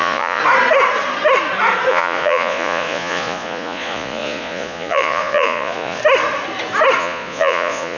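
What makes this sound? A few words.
dog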